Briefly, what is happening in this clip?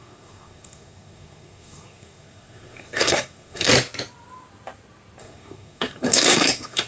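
Wooden colour pencils being handled and set down on a table, clicking and clattering against each other in two short bursts.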